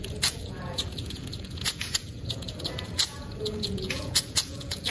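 A young squirrel chewing and gnawing a piece of food held in its paws: irregular sharp crunching clicks, a few per second, close to the microphone.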